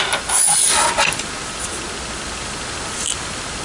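Small metal nozzle parts of a Kärcher Dirt Blaster lance being handled and fitted by hand: a brief scrape and a few light clicks in the first second or so, then two faint ticks near the end.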